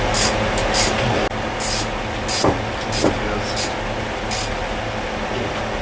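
Ratchet wrench with a deep-well socket backing the nut off an alternator mounting bolt: short scratchy clicking bursts every half second or so. Two sharper metal clinks come about two and a half and three seconds in, the first the loudest.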